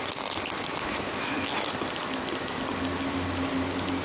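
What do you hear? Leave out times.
Close-up mouth sounds of someone biting and chewing soft food held in a paper napkin.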